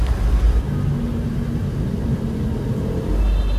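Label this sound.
lathe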